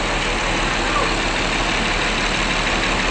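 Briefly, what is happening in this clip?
Intercity bus diesel engine idling steadily.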